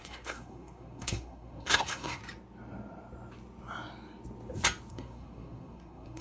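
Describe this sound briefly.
Small metal tools clinking and tapping as they are picked up and handled: scattered light clicks.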